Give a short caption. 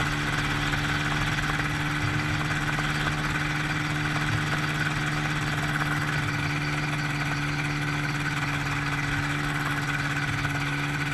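Dominator gyroplane's engine and pusher propeller throttling back as the aircraft slows on the runway.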